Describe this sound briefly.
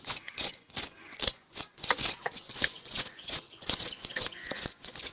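Fish being scaled in a stainless-steel bowl.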